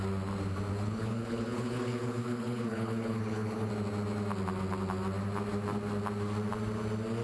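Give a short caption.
Model aircraft's motor and propeller heard from on board, a loud steady drone that rises and falls a little in pitch with the throttle.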